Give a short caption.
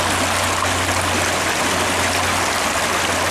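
Shallow creek water rushing and splashing over rocks, a steady rush.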